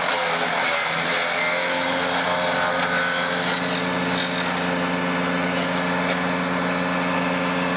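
Greenmech CS100 wood chipper's small engine running steadily at working speed, with the crackle of branches being fed into the hopper and chipped.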